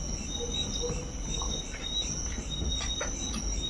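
Crickets trilling steadily at a high pitch, with a few faint clicks.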